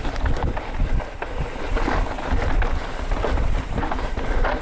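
Mountain bike rattling and clattering over a rough, dry dirt trail at speed, with irregular sharp knocks as the tyres hit bumps and rocks. Wind rumbles on the microphone throughout.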